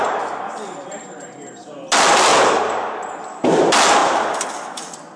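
Two pistol shots about a second and a half apart, each followed by a long fading echo. The tail of an earlier shot dies away at the start.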